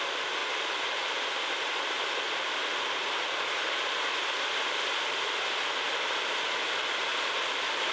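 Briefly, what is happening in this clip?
Hirt & Co Stern Zauber category-2 firework fountain burning, its jet of sparks giving a steady hiss that slowly grows louder.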